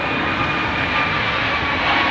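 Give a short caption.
Boeing 777 jet airliner on landing approach with gear down, its twin engines running with a steady roar and a high whine that wavers slightly in pitch.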